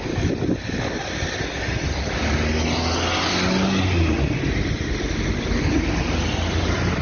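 Road traffic: motor vehicles passing on a city street, with one engine running close by for a couple of seconds around the middle.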